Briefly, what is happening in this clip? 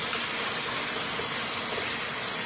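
Pork, onions and a liquid sauce sizzling steadily in a hot nonstick skillet as they are stir-fried, with a few light taps and scrapes of a wooden spatula against the pan. The sauce is still wet and being cooked down.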